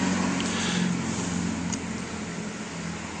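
Steady low hum of a car, heard from inside its cabin.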